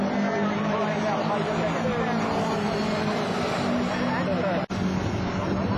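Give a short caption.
Engines of several race cars running hard around a circuit, their pitch rising and falling as they accelerate, shift and pass.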